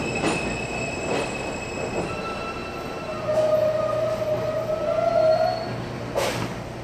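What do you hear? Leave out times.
A New York City subway N train of R160-series cars pulling into an underground station. Wheels and rails rumble and clatter, building as the cars come alongside, with high steady squeals from the wheels as the train slows.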